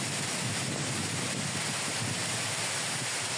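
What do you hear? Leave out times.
Water pouring over a masonry dam's overflowing spillway into the reservoir below: a loud, steady rush that swells in the low end now and then.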